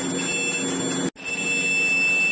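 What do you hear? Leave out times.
Automatic N95 mask-making machine running: a steady high-pitched whine over a low hum.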